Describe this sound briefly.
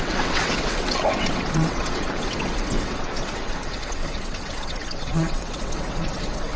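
Water trickling and splashing at a mound spring's waterhole, an artesian spring rising through a salty pool.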